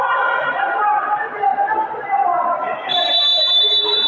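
Voices calling out across a large, echoing gym hall. About three seconds in, a single high, steady whistle blast sounds and is held for more than a second.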